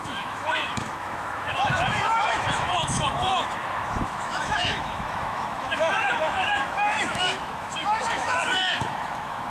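Footballers' shouts carrying across an open pitch during play, with a few sharp thuds of the ball being kicked.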